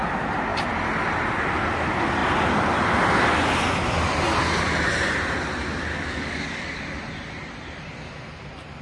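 Road traffic: the tyre and engine noise of a car passing on the road, loudest about three seconds in, then fading away.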